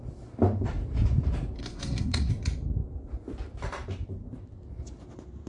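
Harbor Breeze Calera ceiling fan running with a low hum, overlaid by a loud run of irregular clattering clicks and knocks from about half a second in until about four seconds in, with a few more clicks near the end.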